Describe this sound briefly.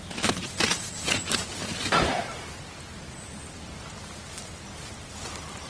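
Hands scuffing and patting soil and forest-floor litter over a burnt-out campfire patch.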